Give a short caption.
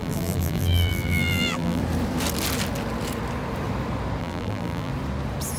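Stray cats meowing.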